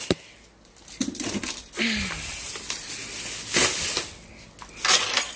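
Household handling noises: rustling, crinkling and clicks as a bag and small items are handled and set down, with a sharp click under half a second in. Two short low voice-like sounds, the second falling in pitch, come about one and two seconds in.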